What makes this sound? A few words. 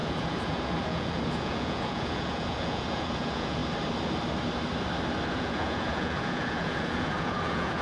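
jet engine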